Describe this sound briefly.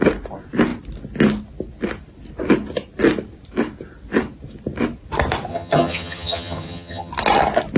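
Chewing a mouthful of lump chalk close to the microphone.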